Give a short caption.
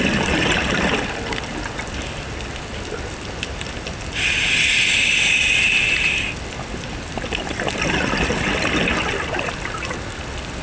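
Scuba diver breathing through a regulator underwater.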